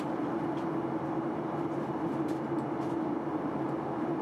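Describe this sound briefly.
Steady cabin noise inside a Boeing 737-800 in flight: its CFM56 turbofan engines and the airflow over the fuselage make an even rushing hum with a strong low drone that holds constant.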